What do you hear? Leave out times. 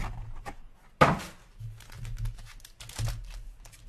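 Foil hockey card packs being torn open and their wrappers crinkling, in irregular bursts of rustling.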